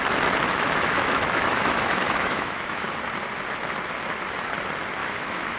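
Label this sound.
rain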